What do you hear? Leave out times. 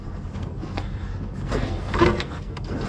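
Scrap metal being handled and thrown, a string of irregular bangs and clattering crashes.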